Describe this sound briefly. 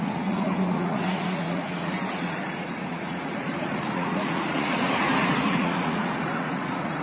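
Road traffic going by: cars and heavier vehicles passing in swells.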